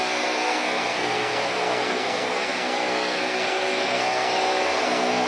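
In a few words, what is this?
power tool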